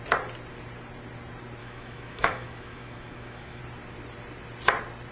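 A chef's knife trims the stem ends off Brussels sprouts and knocks onto a plastic cutting board three times, about two and a half seconds apart, over a steady low hum.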